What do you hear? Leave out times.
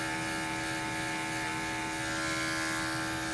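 Corded electric pet grooming clippers running with one steady, even hum as they shave matted fur off a cat close to the skin.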